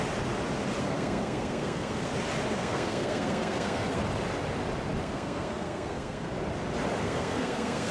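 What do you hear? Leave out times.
Ocean surf breaking over a shallow rocky reef, with wind buffeting the microphone, loud and rough.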